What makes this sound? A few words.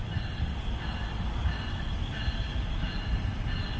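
train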